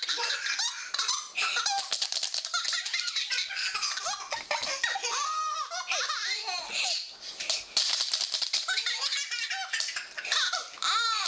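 Baby laughing in repeated high-pitched bouts of giggles and squealing laughter, with short breaks for breath between them.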